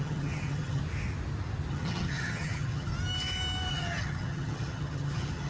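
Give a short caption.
Animal calls.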